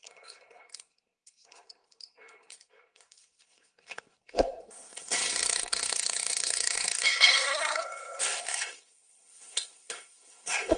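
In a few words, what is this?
impact wrench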